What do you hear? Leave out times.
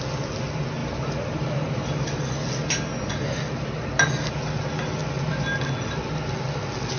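Wagyu steak sizzling in its rendering fat on a flat-top teppanyaki griddle: a steady crackling sizzle over a low, even hum.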